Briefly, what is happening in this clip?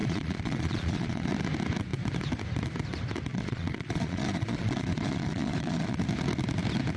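A dense fireworks barrage: many aerial shells bursting in quick succession, so the bangs and crackling merge into one continuous din.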